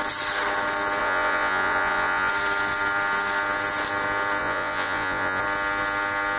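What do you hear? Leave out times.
AC TIG welding arc on aluminium, fed with ER4043 filler rod.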